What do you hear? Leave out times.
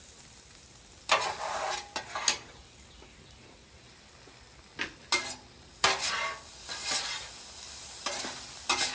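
Tortellini and vegetables in cream sizzling on a flat-top griddle while metal spatulas scrape and clack across the steel surface, tossing them. The sizzle is steady.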